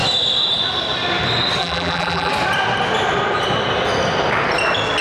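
Game sounds of indoor basketball on a hardwood floor: the ball bouncing and sneakers squeaking in short high chirps, with voices echoing around the large gym.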